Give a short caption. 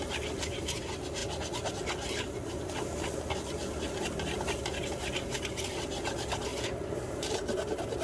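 Flat metal spatula scraping and scooping fried rice around a steel wok in quick, repeated rasping strokes, over a steady background roar.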